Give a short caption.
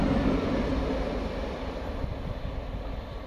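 Two coupled WAG-7 electric locomotives running light, without wagons, passing at speed.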